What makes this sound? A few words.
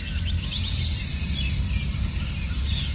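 birds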